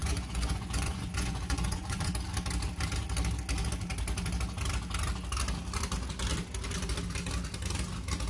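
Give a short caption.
A freshly built 427 cubic inch LS V8 (Bullet Race Engines, Dart SHP block) running on its first fire-up through an open exhaust.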